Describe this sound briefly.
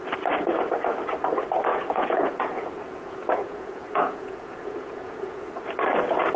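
Wooden spoon stirring thick choux paste in a stainless steel saucepan over the heat.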